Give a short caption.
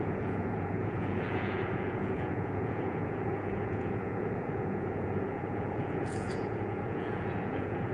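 A steady mechanical hum with a low drone that holds level throughout, and a few faint brief higher sounds over it.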